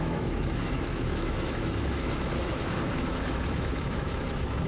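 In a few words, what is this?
vehicle engine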